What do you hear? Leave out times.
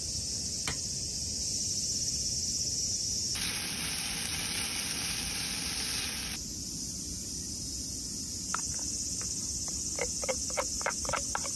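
Steady high-pitched chorus of insects chirring, which shifts in pitch and level a few times, with scattered light clicks and taps throughout.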